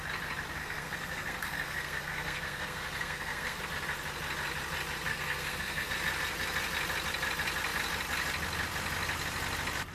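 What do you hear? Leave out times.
Oldsmobile 350 diesel V8 idling steadily with a rapid, even clatter.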